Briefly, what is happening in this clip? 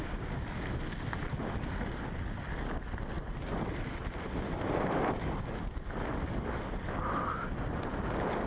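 Heavy wind buffeting on a helmet- or bike-mounted GoPro microphone while a mountain bike rides fast over dry dirt singletrack, with tyre rumble and rattle from the bike over the rough trail.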